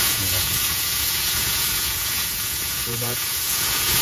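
Food sizzling in a small pan on a grill grate over an open campfire, a steady frying hiss while flames flare up from the pan.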